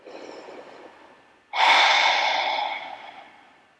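A person breathing deeply: a soft inhale, then, nearly two seconds in, a sudden louder sighing exhale that fades away over about a second and a half.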